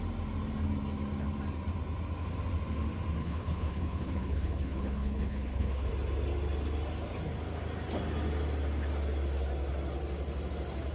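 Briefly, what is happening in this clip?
Heavy diesel truck and car engines running as traffic creeps through a steep hairpin bend.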